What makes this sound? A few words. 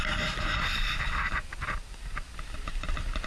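footsteps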